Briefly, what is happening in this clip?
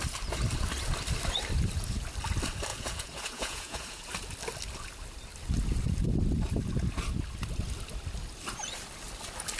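Dogs splashing in a shallow stream: a Portuguese water dog paddling and thrashing through the water with irregular splashes, over running, trickling water.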